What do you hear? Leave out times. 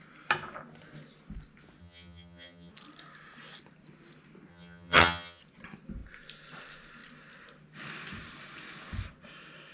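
Chopsticks and a spoon clinking and knocking against a stainless steel frying pan and a ceramic bowl as noodle soup is served, with broth dripping between them. Light scattered clicks, with a few louder knocks.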